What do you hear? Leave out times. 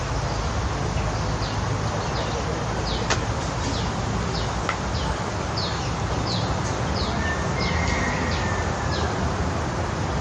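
A bird calling.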